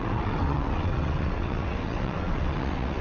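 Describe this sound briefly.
Steady city background ambience: a constant low rumble with faint voices mixed in.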